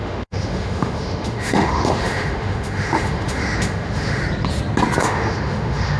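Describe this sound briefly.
Tennis rally on a hard court: sharp pops of racket strikes and ball bounces.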